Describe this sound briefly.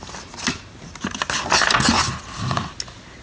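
Pages of a hardcover picture book being handled and turned: a few light clicks and taps.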